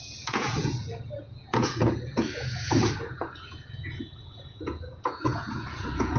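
Two screwdrivers levering a mixer grinder's drive coupler up off its motor shaft: scraping with several sharp clicks as the tool tips work against the coupler.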